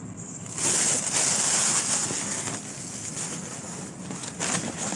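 Thin disposable plastic glove crinkling and rustling as it is handled, loudest from about a second in for a second and a half, then quieter, with a couple of short rustles near the end.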